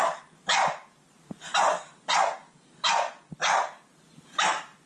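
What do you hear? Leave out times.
Boston Terrier barking at a cat.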